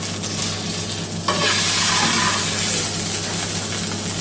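Oil and butter sizzling in a hot frying pan, a steady hiss that grows louder about one and a half seconds in, over a steady low hum.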